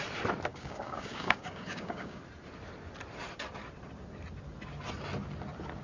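Small parts being handled on a workbench: a cluster of clicks and rustles in the first two seconds, one sharp click about one and a half seconds in, then scattered fainter clicks and rustling.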